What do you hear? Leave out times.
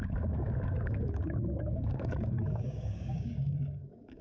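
A scuba diver breathing through a regulator underwater.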